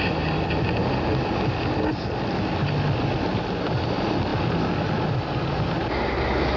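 Blizzard wind and the steady running noise of a vehicle, heard from inside the car through the windshield. Near the end a deeper steady engine hum comes in.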